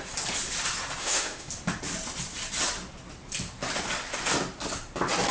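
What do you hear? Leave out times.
Hockey card box and packs handled and opened by hand: cardboard and wrappers crinkling, rustling and tearing, with cards being shuffled.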